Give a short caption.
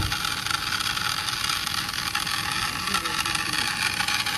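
Steady outdoor background hiss.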